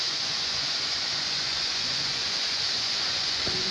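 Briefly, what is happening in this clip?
Several CO2 fire extinguishers discharging at once, a loud, steady hiss of escaping carbon dioxide as the cylinders are emptied.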